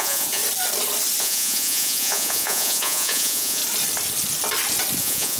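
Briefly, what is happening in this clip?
Mustard oil sizzling steadily in an aluminium kadai while a metal spatula scrapes and clicks against the pan, lifting out the fried bitter gourd and raw banana pieces.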